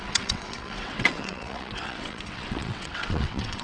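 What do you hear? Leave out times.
Mountain bike ridden over a dirt forest trail: wind buffeting the microphone over a low tyre rumble.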